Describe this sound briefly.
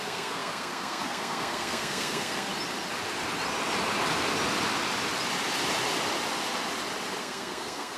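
Sea washing against the rocks of a cove.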